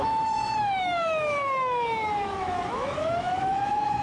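Emergency vehicle siren wailing: a single tone falls slowly for about three seconds, then rises again and holds.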